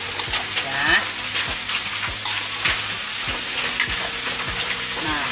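Fish in tempoyak sauce sizzling in a wok while a metal spatula stirs it, scraping and knocking against the pan at irregular moments. The sauce has cooked down until the oil separates, the sign that the dish is done.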